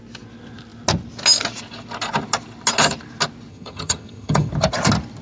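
A zinc-plated metal latch on a wooden nest-box lid being worked by hand: a string of sharp metallic clicks and clinks, the loudest about three and five seconds in.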